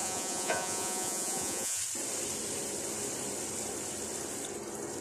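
Potato and bitter gourd sabzi sizzling steadily in a steel kadhai as it is fried, with one sharp tap of the spatula on the pan about a second in.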